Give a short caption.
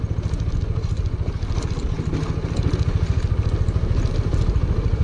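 TVS Apache motorcycle's single-cylinder engine running steadily as it climbs a rocky dirt track, with short knocks and clatter from the bike going over loose stones.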